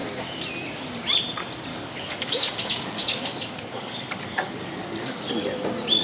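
Small birds chirping: a series of short, high calls, thickest around the middle of the stretch and again near the end, over a steady background hum.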